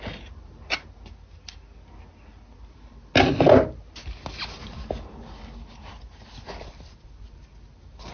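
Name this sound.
toy packaging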